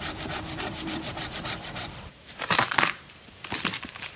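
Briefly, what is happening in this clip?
Hand folding pruning saw cutting through a tree branch.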